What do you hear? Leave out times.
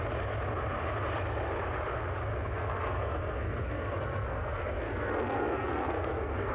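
The two Pratt & Whitney JT8D-7B low-bypass turbofans of a McDonnell Douglas DC-9-15 at takeoff power: a loud, steady jet roar through the takeoff roll and lift-off.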